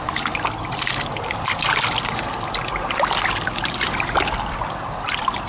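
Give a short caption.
Soft, irregular small splashes and wet clicks of muddy water as hands grope through the mud for an escaped eel.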